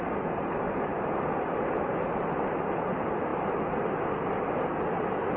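A landslide: rock and earth collapsing down a mountainside in a steady, loud rumbling rush that does not let up.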